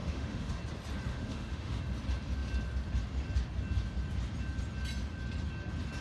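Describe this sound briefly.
Union Pacific freight train passing a grade crossing.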